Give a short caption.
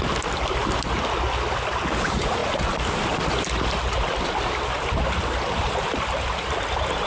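A shallow stream flowing steadily over gravel.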